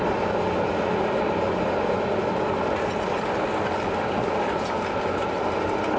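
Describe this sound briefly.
Liebherr 944 C hydraulic excavator's diesel engine and hydraulics running steadily under load while its bucket breaks up and drags brick and concrete rubble, with scattered cracks and crashes of falling masonry.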